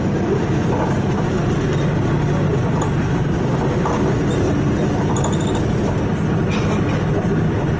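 City bus driving along a narrow street, heard from inside: a steady rumble of engine and road noise with some rattle.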